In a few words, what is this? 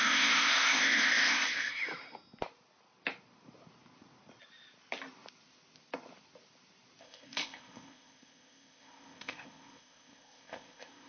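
power tool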